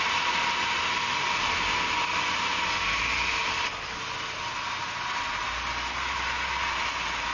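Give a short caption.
Sawmill saw cutting a log of red durian wood: a loud, steady, high-pitched rasping that shifts abruptly a few times as the cut goes on.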